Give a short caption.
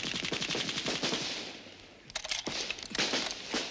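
Heavy battle gunfire on a film soundtrack: long, near-continuous bursts of rapid machine-gun and rifle fire, with a few brief lulls.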